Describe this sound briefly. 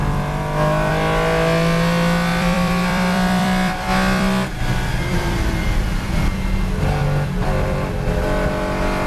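Porsche 914/6 GT race car's air-cooled flat-six engine heard from the cockpit, pulling up through the revs under acceleration several times, with short breaks at gear changes.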